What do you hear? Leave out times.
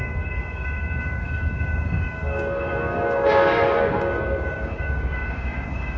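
An approaching commuter train sounds its multi-tone air horn in four blasts, the last the longest and loudest, over the steady ringing of the grade-crossing bell and a low rumble of the train drawing near.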